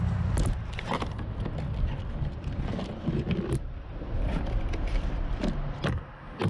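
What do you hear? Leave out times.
Handling noise: a cardboard product box and a small power inverter with its cables are picked up and set down on a weathered wooden surface. There are scrapes and about eight sharp knocks and clicks, over a low rumble.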